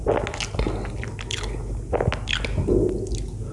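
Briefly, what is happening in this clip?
Close-miked mouth sounds of a person eating soft steamed idli dipped in sambar: chewing and biting, with many irregular sharp clicks and smacks.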